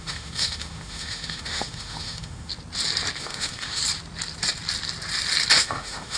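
A Keeshond dog crunching ice cubes, with irregular crisp crunches. They are sparse at first and grow louder and more frequent about two and a half seconds in.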